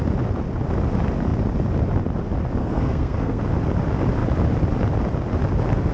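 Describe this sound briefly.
A car driving along a gravel road, heard as steady wind rush on an outside microphone over the low rumble of tyres on gravel.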